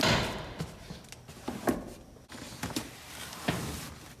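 Jeep Wrangler JL rear seat being lifted and folded forward: a sharp clunk about a quarter second in, then two softer knocks, with the rustle of the nylon cargo liner being handled in between.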